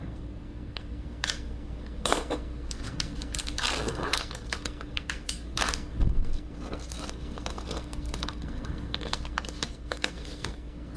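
Trading cards being handled and slid past one another, giving many sharp clicks and brief rustles, with one louder thump about six seconds in.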